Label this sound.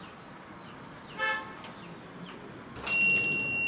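buzzer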